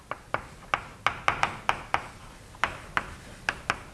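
Chalk on a chalkboard as a word is written: a string of about a dozen sharp, irregular taps, with faint scraping between strokes.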